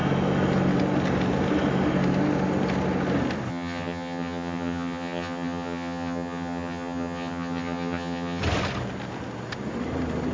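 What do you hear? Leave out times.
Engine and drivetrain of a moving road vehicle, heard from inside the cabin as a steady pitched drone.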